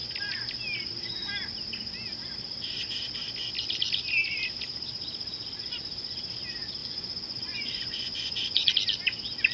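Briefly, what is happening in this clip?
Wild birds chirping and calling in repeated bursts of short, quick notes over a steady high-pitched insect drone.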